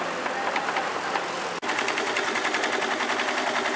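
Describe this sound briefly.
An engine running with a rapid, even beat, with voices in the background.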